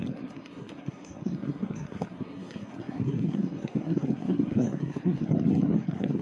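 Rough rolling rumble of wheels on coarse asphalt, with wind buffeting the microphone; it gets louder about three seconds in.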